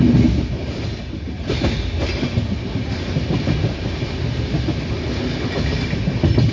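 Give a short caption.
Wheels of an Indian Railways LHB passenger coach running at speed over the rails, heard through an open window: a steady rumble broken by repeated clusters of wheel beats over rail joints. A goods train's wagons pass close alongside on the next track.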